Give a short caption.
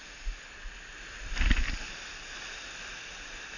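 Surf washing in shallow water, with wind buffeting the microphone in a few short low thumps.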